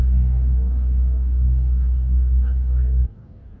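A motor's loud, steady low rumble that cuts off abruptly a little over three seconds in.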